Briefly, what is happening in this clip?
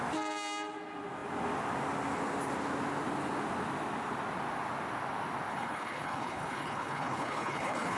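NJ Transit Arrow III electric multiple-unit train approaching and pulling into the station with a steady rumble.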